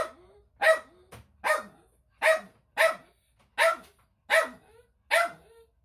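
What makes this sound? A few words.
dog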